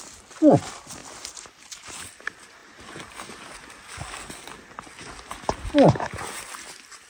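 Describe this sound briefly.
A hunter's imitation bull moose grunts.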